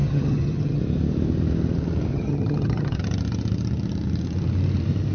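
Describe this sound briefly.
A procession of mixed motorcycles (cruisers, heavy touring bikes, sport bikes and a scooter) riding past one after another at low speed. Their engines make a continuous mix, with single bikes' engine notes rising and falling as they pass.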